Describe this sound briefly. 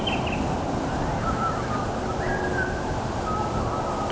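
Birds calling in bushland.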